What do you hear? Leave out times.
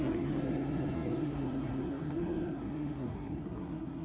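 Billy Goat P2000 stand-on leaf blower running at work.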